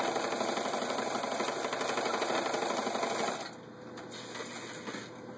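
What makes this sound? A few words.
sewing machine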